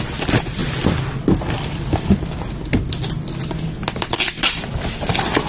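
Handling noise of a camouflage fabric gun bag: rustling with scattered clicks and knocks, and a quick cluster of sharp knocks a little past three and a half seconds in.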